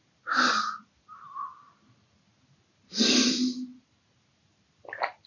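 A man's heavy breaths: a short one about half a second in and a louder, voiced one about three seconds in. A few soft clicks follow near the end as he drinks from a glass bottle.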